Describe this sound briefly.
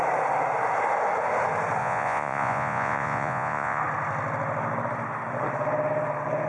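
Car engine running hard at high revs while the car slides sideways through an icy, snow-covered corner, over a loud rushing noise.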